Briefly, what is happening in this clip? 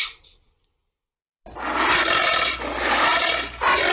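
Anteater sounds: noisy, breathy huffs in irregular bursts, from several short recordings joined with brief gaps of silence.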